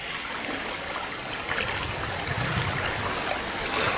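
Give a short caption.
Running water in a stream, fading in and growing steadily louder, with low rumbles of wind underneath.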